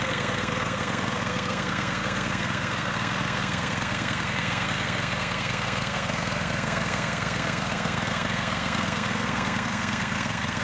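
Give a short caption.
Single-cylinder Yanmar diesel engine of a two-wheel hand tractor running steadily under load as the tractor churns through deep paddy mud.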